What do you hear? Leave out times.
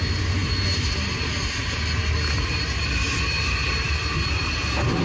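Steam locomotive moving slowly toward the listener.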